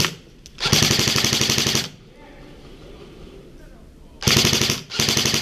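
Airsoft rifle firing in rapid full-auto bursts, about fifteen shots a second: a few shots at the start, a burst of about a second, then two short bursts in quick succession near the end.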